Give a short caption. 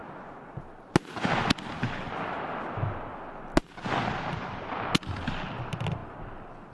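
Piromax PXB3622 'Sharp' 12-shot, 50 mm calibre F3 firework battery firing shot after shot.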